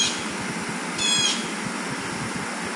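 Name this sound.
animal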